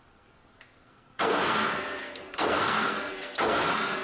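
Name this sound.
pistol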